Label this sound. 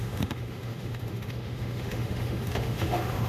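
frying pan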